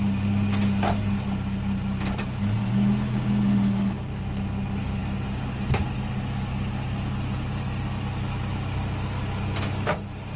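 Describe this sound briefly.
2006 Toyota Tundra running with its rear end jacked up, heard from underneath the truck: a steady low drivetrain hum with scattered sharp clicks and knocks. The truck has a vibration and clunk that the owner traced to worn driveshaft U-joints.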